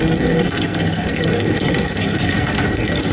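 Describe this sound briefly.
Aquarium air bubbler and filter running: a steady fizz of bubbles and trickling water.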